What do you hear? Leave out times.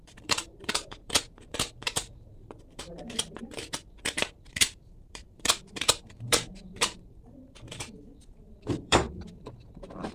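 Flat steel blade scraping the edge of a coconut-shell disc by hand.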